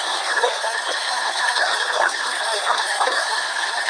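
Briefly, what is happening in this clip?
Shallow river current over a cobble bed heard underwater through hydrophones: a steady rushing hiss dense with tiny pops and ticks, with no deep rumble.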